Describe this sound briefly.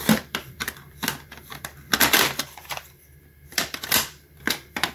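Plastic cassette cases being handled and sorted through: an irregular run of clicks, clacks and short scrapes.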